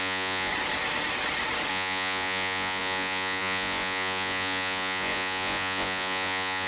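Band sawmill running steadily at idle, not cutting: an even hiss of the machine with a faint steady whine.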